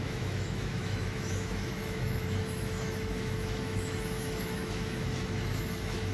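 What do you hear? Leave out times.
Automated pita bread line, its tunnel oven and wire-rod conveyor running with a steady loud machine drone: a low hum with a held mid-pitched tone over it.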